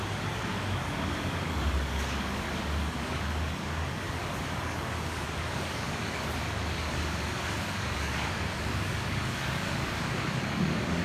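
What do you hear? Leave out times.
Busy road traffic: a steady rumble of cars and buses passing.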